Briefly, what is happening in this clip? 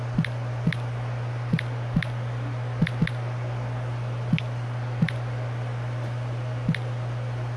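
Typing on a smartphone's on-screen keyboard: about two dozen sharp key clicks at an uneven typing pace, over a steady low hum.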